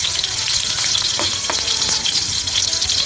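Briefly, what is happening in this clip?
Garlic and sliced onions sizzling in hot oil in a metal wok, with a metal spatula clicking and scraping against the wok as they are stirred.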